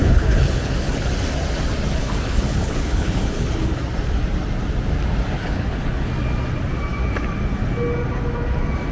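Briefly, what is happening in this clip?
City street traffic: a steady rumble of passing vehicles.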